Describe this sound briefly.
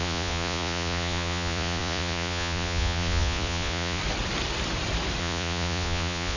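Steady rain-like hiss from a background ambience track.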